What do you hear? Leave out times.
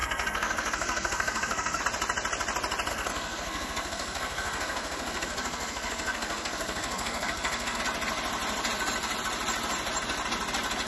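Tractor's diesel engine running steadily, with an even, fast firing beat, as it drives a PTO-mounted centrifugal water pump under load.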